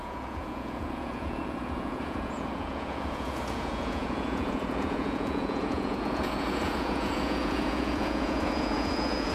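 ČD class 754 diesel-electric locomotive pulling a passenger train away from the platform, the engine and rolling coaches growing steadily louder. A thin whine rises slowly in pitch over the second half.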